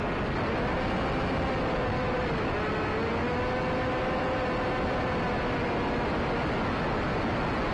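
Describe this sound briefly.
Steady rush of airflow and propeller noise from an electric RC plane in flight, heard from a camera on board.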